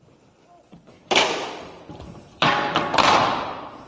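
Wooden planks, a two-by-four and a larger board, falling and clattering onto the wooden stage floor: three loud crashes, the first about a second in and two more close together near the end, each trailing off in a long ringing decay.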